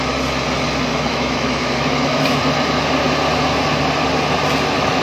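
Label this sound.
construction machinery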